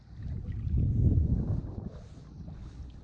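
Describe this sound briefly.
Wind buffeting the microphone in irregular low gusts.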